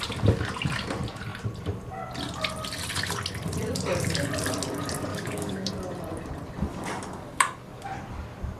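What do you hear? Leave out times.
Tap water running into a stainless steel bowl of raw chicken pieces in a steel sink, splashing as the pieces are rinsed and turned by hand.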